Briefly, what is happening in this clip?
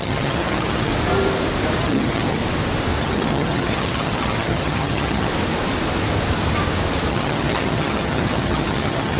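Heavy rain falling steadily on hard ground, a dense even hiss.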